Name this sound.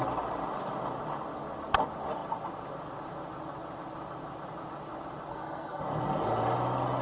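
engine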